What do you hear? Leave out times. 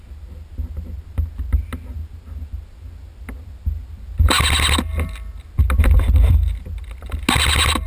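Airsoft guns firing.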